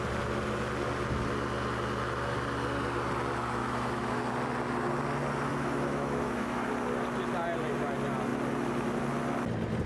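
Powered parachute's engine and pusher propeller running at high RPM during a ground run-up to set the prop pitch, a steady even drone; its note shifts slightly about halfway through. The engine is running smoothly.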